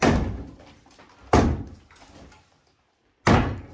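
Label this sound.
axe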